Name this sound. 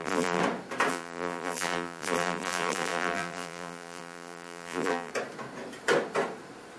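hammer and chisel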